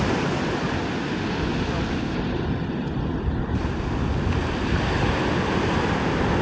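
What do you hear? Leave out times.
Surf breaking against a rock breakwater, with wind buffeting the microphone.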